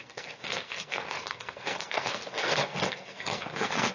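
Short, irregular crinkling rustles of a small pouch and the folded packable bag inside it being handled.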